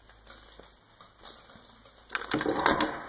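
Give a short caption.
Small hard plastic Littlest Pet Shop figures clicking and clattering against each other and the table as hands pick them up and shuffle them.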